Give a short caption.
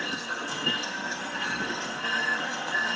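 Motorised LEGO train running on plastic track close by.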